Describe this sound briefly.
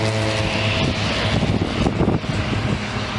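Propeller aircraft flying over with a steady engine drone.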